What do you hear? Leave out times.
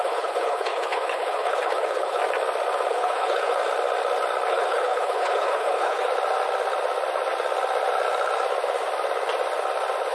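JCB 3DX backhoe loader working: a steady engine and hydraulic drone, with scraping and rattling as the rear bucket digs soil and loads it into a tractor trolley.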